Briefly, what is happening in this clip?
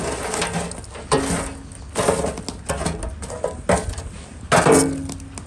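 Metal tongs raking and stirring charcoal embers in a steel brazier: the charcoal pieces clink, crunch and tumble in irregular clatters. A few harder knocks ring briefly.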